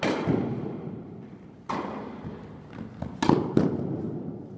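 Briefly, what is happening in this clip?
Tennis ball struck by rackets and bouncing on an indoor court during a rally, each hit a sharp pop with a long echo in the big hall.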